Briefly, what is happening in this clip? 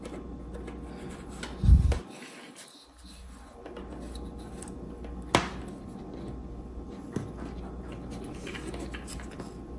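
Light clicks, ticks and rustles of stiff paper model parts being handled and fitted together.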